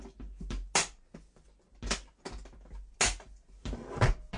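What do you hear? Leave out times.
Black hard-shell plastic drone case being handled and set down on a wooden table: a string of about seven sharp plastic clacks and knocks.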